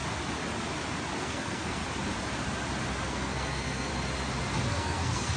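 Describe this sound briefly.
Steady, loud rush of water sheeting up the slope of a surf-simulator wave ride.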